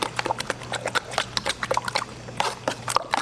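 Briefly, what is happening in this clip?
Beaten egg mixture full of chopped fillings being stirred in a stainless steel pan.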